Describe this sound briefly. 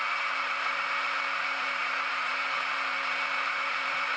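Battery-powered electric oil transfer pump running steadily, sucking the engine oil up a tube fed down the dipstick tube.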